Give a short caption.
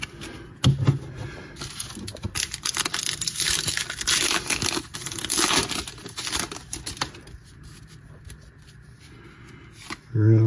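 A Topps trading-card pack's foil wrapper being torn open and crinkled by hand.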